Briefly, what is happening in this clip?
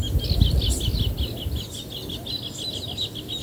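Outdoor lakeside ambience: wind gusting on the microphone in uneven low rumbles, with birds chirping.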